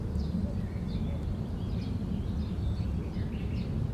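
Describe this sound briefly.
Outdoor ambience: birds chirping and trilling over a steady low background rumble.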